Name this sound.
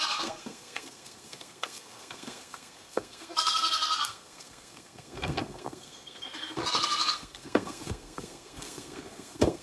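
lamb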